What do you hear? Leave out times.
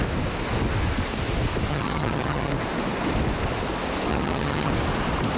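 Whitewater rushing steadily around a wildwater racing kayak running a river, heard close up, with wind buffeting the microphone.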